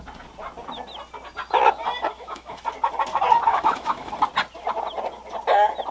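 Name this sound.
chicken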